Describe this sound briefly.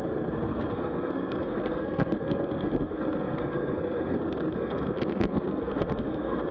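Steady rush of wind and road noise picked up by a camera on a moving road bicycle, with a few sharp clicks scattered through.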